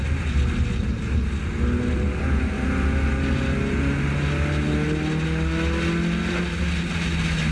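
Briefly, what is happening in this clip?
Onboard sound of a front-wheel-drive race car's engine lapping an oval.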